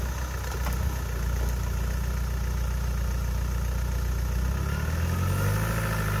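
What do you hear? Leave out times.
Off-road 4x4's engine idling steadily.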